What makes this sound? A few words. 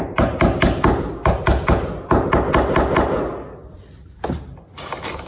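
tapping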